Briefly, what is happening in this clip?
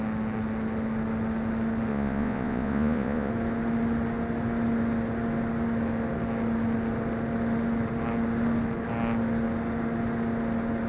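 Electric motor and propeller of a Mini Talon FPV model plane droning at a steady cruise throttle, heard from the onboard camera.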